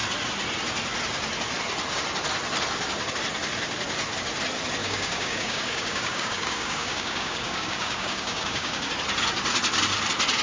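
Steady background noise of a room with machines running, growing louder with clicking and rustling near the end.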